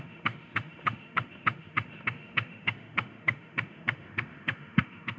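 Single-cylinder diesel irrigation engine running steadily on load, its exhaust giving a sharp, even knock about three times a second, with a faint steady whine.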